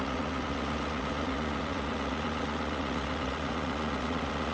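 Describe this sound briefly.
Class 73/9 electro-diesel locomotives' MTU V8 diesel engines idling with a steady note.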